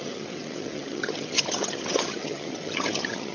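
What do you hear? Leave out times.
Steady rush of river water in the shallows, with a few short splashes as a small hooked chocolate mahseer thrashes at the water's edge.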